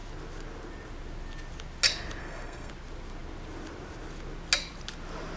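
Two sharp clicks, about two seconds in and again two and a half seconds later, with a few fainter ticks over quiet room tone.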